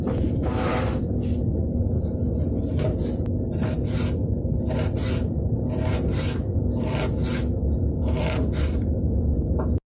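Kitchen knife slicing an onion on a wooden cutting board: a steady run of cuts, roughly two a second, over a low steady hum. The sound cuts out for about half a second near the end.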